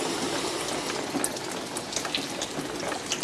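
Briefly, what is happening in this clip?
Leak water running and dripping inside an opened wall cavity: a steady hiss of running water with many quick, irregular drips. The water is coming in through the wall at an unflashed exterior electrical fixture.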